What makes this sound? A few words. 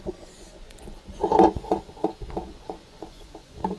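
knocks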